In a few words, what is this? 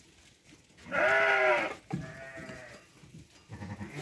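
sheep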